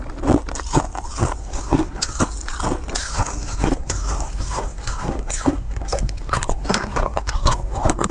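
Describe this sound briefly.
Close-miked chewing and biting of hard round ice pieces.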